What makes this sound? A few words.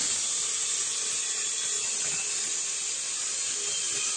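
hiss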